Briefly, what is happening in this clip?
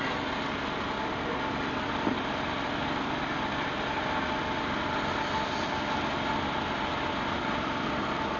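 A small motor-driven liquid filling machine running steadily with a constant mechanical hum.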